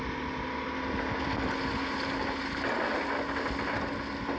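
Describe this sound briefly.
Heavy diesel construction machinery running steadily.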